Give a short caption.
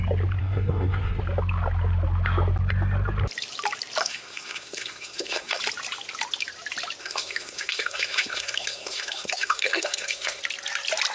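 Water trickling and splashing as it pours from a bamboo pipe onto the cups of a small water wheel and into a pond.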